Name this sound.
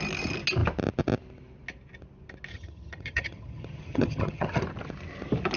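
ratchet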